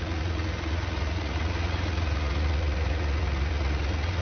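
HELI forklift's engine running steadily while it carries a pallet load of timber, a constant low hum without change in speed.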